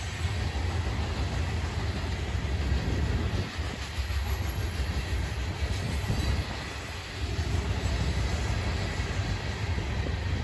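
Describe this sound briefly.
Florida East Coast Railway rock hopper cars rolling past close by: a steady rumble of steel wheels on the rails with occasional clacks.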